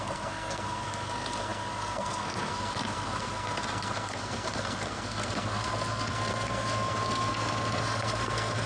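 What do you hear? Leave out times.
Tractor engine running steadily under load while its rear box blade drags and scrapes through driveway gravel, with a thin steady whine over the engine note.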